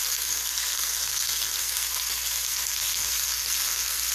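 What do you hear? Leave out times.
Mackerel fillets sizzling in hot oil in a stainless steel frying pan, a steady frying hiss.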